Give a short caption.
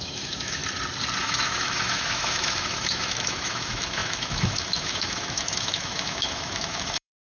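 Raw chicken chapli kabab patty sizzling as it fries in shallow hot oil in a frying pan, with scattered crackles and pops.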